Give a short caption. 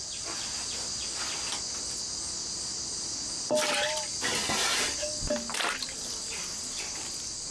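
Large broad-bladed knife chopping peeled jackfruit on a wooden chopping block: sharp knocks in runs of several strokes, with short pauses between runs. A steady high-pitched drone of insects runs underneath.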